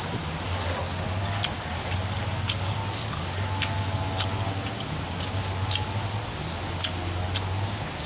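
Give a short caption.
A person eating with the fingers: chewing and picking at banana-leaf-roasted fish.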